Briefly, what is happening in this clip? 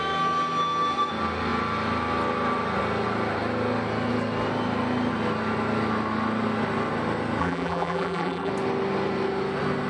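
Loud live punk rock band: distorted electric guitars and drums playing without vocals.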